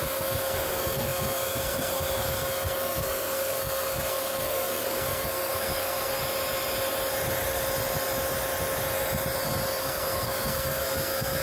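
A 12 V turbo blower cooling fan running at full speed, a steady rush of air with a steady whine.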